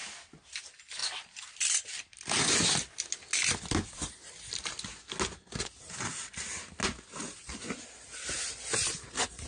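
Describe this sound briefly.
A corrugated cardboard box being handled and opened: packing tape tearing, cardboard scraping and knocking on the table, and flaps rustling as they are pulled back.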